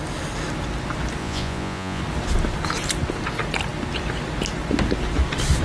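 People eating spaghetti: faint chewing and a few light clicks of forks on plates, over a steady low room hum.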